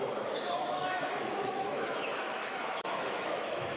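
A basketball bouncing on a hardwood gym floor amid voices in the gymnasium, with a short click and dropout about three seconds in.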